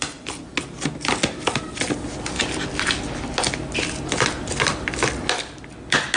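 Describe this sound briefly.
Metal spoon mashing and mixing soft vegetable-and-liver mash in a plastic tub: irregular clicks and scrapes of the spoon against the plastic, with quick runs of strokes.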